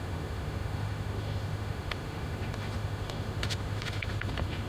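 Donkey cropping and chewing grass: scattered short crisp crunches, bunched together about three and a half seconds in, over a steady low hum, with a few faint bird chirps.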